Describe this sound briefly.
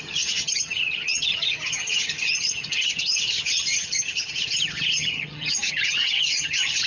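A mixed flock of caged pet birds, budgerigars, lovebirds and finches, chirping and chattering together in a dense run of short, high calls with a few brief lulls.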